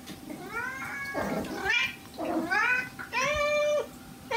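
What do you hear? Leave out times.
House cats meowing for food.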